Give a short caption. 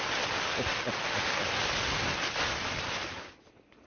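Heavy wind-driven rain beating on a tent's fabric, a dense, even hiss.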